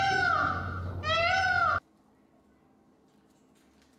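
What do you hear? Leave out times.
An animal calling over and over.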